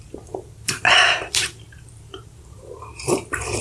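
Close-up mouth sounds of eating: chewing with a couple of sharp wet clicks about a second in, then slurping sips from a mug near the end.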